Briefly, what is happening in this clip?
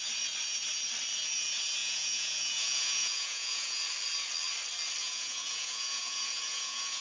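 A 4.5-inch Milwaukee angle grinder running under load, its abrasive wheel grinding metal samples for a spark test: a steady, high-pitched grinding noise.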